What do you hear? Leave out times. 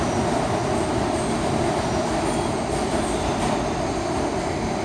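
New York subway R211A train running into an underground station.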